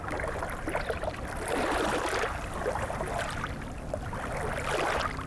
Berville-sur-Mer, France - Risle river
Sound of the Risle river, on a beach just near the Seine river. We could believe we are at the sea.